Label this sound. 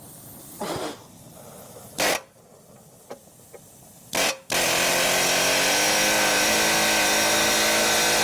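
air hammer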